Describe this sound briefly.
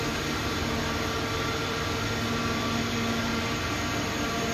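Cotton processing machines running: a loud, steady industrial din of feed rollers and electric motors with a constant hum.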